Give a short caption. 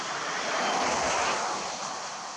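A road vehicle passing by.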